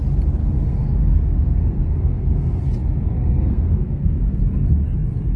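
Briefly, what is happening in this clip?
Steady low rumble of road and engine noise inside a car's cabin.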